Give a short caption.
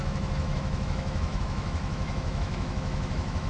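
The 345 gas V8 of a 1966 International 1700 grain truck running at idle.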